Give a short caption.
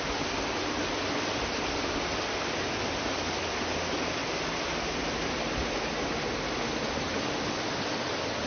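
Waterfall water rushing in a steady, dense noise.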